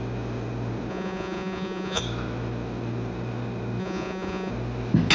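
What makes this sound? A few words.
cutlery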